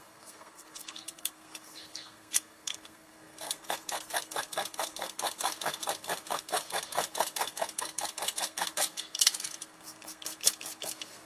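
Snap-off utility knife (cutter) blade scraping dry watercolour paper in quick short strokes, about six a second for several seconds from about three and a half seconds in, with a few scattered scrapes before and after. The blade is scratching the dried paint off down to white paper to make a highlight.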